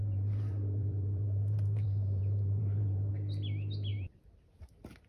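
Small birds chirping in short, wavering calls over a steady low hum; the hum cuts off suddenly about four seconds in, leaving a quiet background with a few faint clicks.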